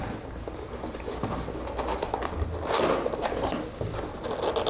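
Cardboard keyboard box being handled and pried open, a stiff, tight-fitting box: rubbing and scraping of cardboard with scattered short clicks, the loudest about two and a half seconds in.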